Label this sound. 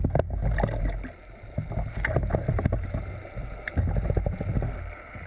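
water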